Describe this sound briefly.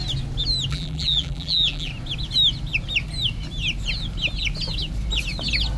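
A flock of young chickens peeping without pause, many short falling chirps overlapping one another.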